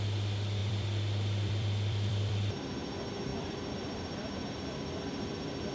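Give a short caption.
Loud, steady aircraft noise of a KC-130J Super Hercules turboprop: a deep propeller drone under a hissing rush.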